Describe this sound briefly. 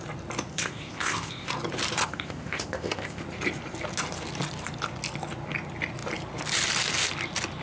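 Close-miked chewing and biting of food, with many small wet mouth clicks.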